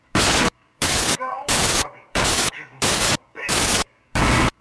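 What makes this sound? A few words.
static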